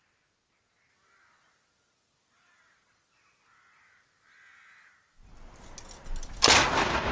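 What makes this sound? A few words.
artillery gun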